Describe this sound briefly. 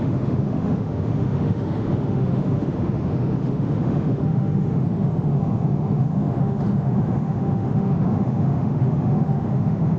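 Cabin noise of a Boeing 777-300ER in flight: a steady low roar of airflow and its GE90 engines, even throughout.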